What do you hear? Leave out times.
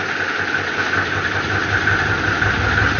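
Vintage train carriages rolling past on the track, fairly quietly.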